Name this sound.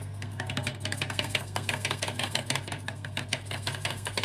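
spatula chopping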